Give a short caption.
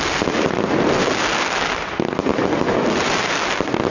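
Röder Blutonium firework battery firing: rapid volleys of sharp cracks and bursts.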